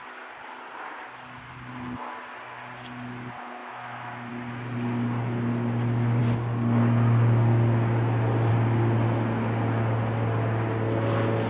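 A motor engine hum, steady in pitch, swelling in from about three and a half seconds in, loudest about halfway through, then easing off slightly, with a few faint clicks near the end.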